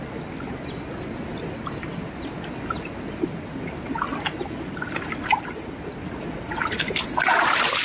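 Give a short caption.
Hands sloshing in a shallow muddy puddle, with scattered small splashes and drips.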